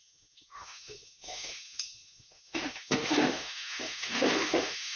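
Sabudana khichdi sizzling in a hot pan while a metal spatula stirs and scrapes it. It starts as a soft hiss and grows louder about three seconds in, with a run of short scraping strokes.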